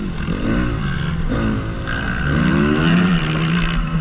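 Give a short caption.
A 2014 Honda CRF 250 motocross bike's single-cylinder four-stroke engine, heard close up from the rider's helmet, revving up and backing off again and again as the rider works the throttle around the track.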